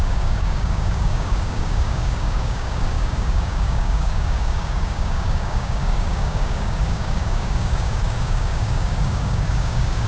Moorlinse, Berlin Buch - near the pond, ambience
08:19 Moorlinse, Berlin Buch